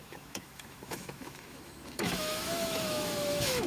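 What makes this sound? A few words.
power window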